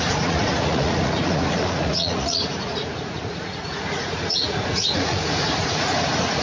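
A bird chirping: five short, high chirps that fall in pitch, two pairs and then a single, over the steady hush of surf.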